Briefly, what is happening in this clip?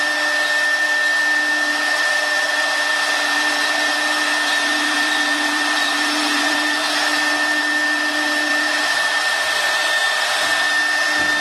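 High-speed spindle of an AP2030 CNC wood router running and cutting into a wood sheet: a steady high whine over a rushing cutting noise.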